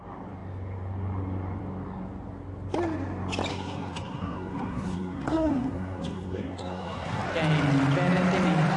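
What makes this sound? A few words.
tennis ball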